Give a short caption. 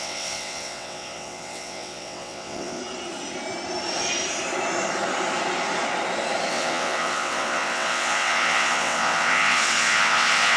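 CF-18 Hornet's twin F404 jet engines running with a high turbine whine that wavers in pitch as the jet taxis.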